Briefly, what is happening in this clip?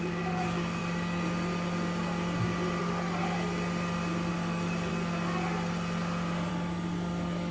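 Hot air rework station running steadily: a constant hum from its air supply with a hiss of hot air from the nozzle, as it reflows solder to fit or remove small components on a motherboard.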